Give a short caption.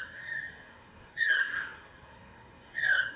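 A run of different tropical birds' calls cut together.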